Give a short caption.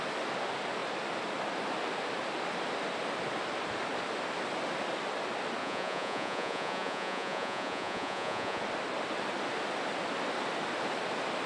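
Spokane Falls: the Spokane River pouring over the falls and rushing through whitewater rapids, a steady, unbroken rush of water.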